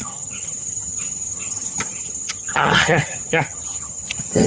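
Steady high-pitched insect drone, with a few short voice sounds about three seconds in and again near the end.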